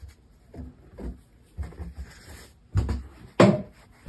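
Soft rubbing and rustling of quilt fabric pieces as they are handled and lined up by hand, with two short louder handling sounds near the end.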